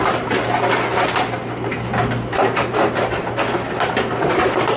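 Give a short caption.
Plastic clamshell packaging and a cardboard toy box being handled: irregular crinkles, clicks and knocks.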